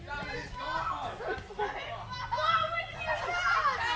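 Young players' voices calling out and chattering over one another, several at once.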